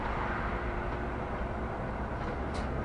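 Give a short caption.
Solaris Urbino 18 articulated city bus running, a steady rumble of engine and road noise. Two sharp clicks or knocks sound over it.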